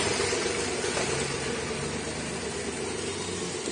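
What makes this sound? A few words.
motor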